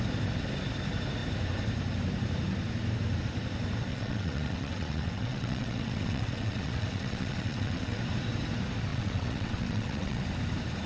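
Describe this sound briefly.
Boeing CH-47 Chinook tandem-rotor helicopter running on the ground with its rotors turning, a steady low rotor and engine sound.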